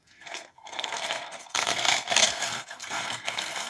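Fine gold necklace chains jingling and clinking as they are handled, starting about half a second in.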